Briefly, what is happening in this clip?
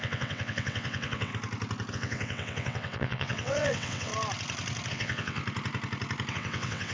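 A small engine running steadily with a fast, even pulse, and faint voices now and then.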